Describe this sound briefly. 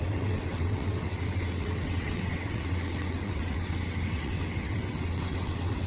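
A double-stack container freight train rolling past on a curve: a steady rumble of steel wheels on rail over a low hum, with some wheel squeal.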